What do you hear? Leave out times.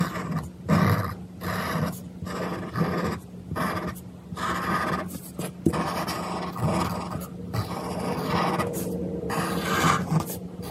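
Black Sharpie permanent marker drawing on paper in short, faint strokes as pencil lines are inked over.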